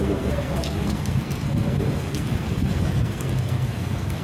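Steady rain falling on wet paving, with scattered sharper drop ticks and a low rumble underneath.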